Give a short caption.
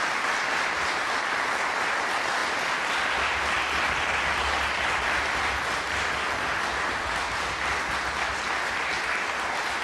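Concert-hall audience applauding, a steady, unbroken clapping.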